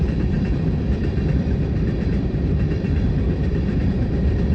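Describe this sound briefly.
A freight train of new covered hopper cars rolling past close by: a loud, steady rumble of steel wheels on the rails.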